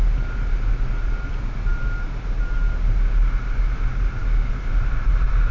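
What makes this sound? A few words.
fire engine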